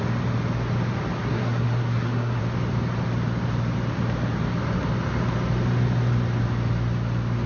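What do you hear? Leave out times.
Cessna 182's single piston engine and propeller droning steadily, heard from inside the cockpit on final approach.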